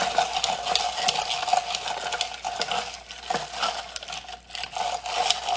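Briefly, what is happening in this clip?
Metal spoon stirring fast inside a glass mason jar of milk and whipped coffee, clinking and scraping against the glass in a rapid steady rattle.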